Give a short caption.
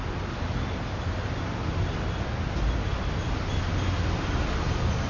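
Steady outdoor background noise: a low rumble with a hiss over it, and a few faint high chirps.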